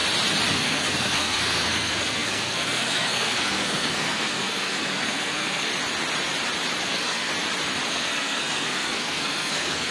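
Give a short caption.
Heavy rain pouring down steadily onto a wet road, a dense even hiss.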